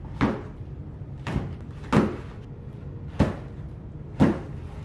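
Parcels in padded mailers and books set down one after another onto a pile on a wooden coffee table: five thumps spread over a few seconds.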